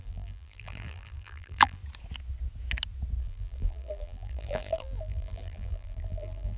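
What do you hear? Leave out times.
Lake water heard underwater through a submerged action camera's housing: a muffled, steady low rumble of churning water along the boat's hull, with a few sharp clicks.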